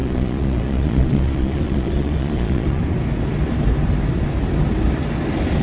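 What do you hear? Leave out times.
Steady low rumble of a car's engine and tyres on the road, heard from inside the moving car in city traffic.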